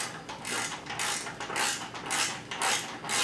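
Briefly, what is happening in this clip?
Hand ratchet clicking in quick, even strokes as a bolt is turned, in two long runs with a short pause between.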